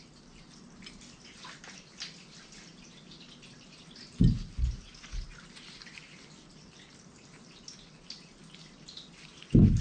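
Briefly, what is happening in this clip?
Gloved hands handling and greasing the parts of a dirt bike's front brake caliper.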